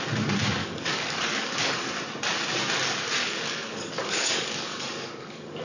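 Newspaper pages rustling and crinkling as they are handled, in short irregular bursts of crackle.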